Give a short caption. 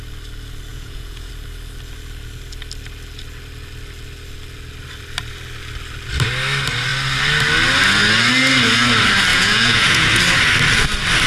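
Lynx Rave RE 850 E-TEC snowmobile's two-stroke twin-cylinder engine running low and steady.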